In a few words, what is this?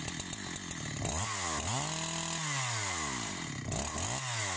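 chainsaw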